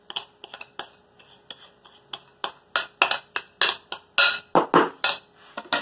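Sugar being poured from a plastic bag into a plastic mixing bowl of flour, heard as a run of irregular light clicks and knocks of plastic against the bowl. The knocks are sparse at first and become louder and closer together from about two and a half seconds in.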